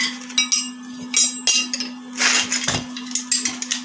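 Metal hand tools clinking and rattling as they are picked up and set down, in several short bursts, over a steady low hum.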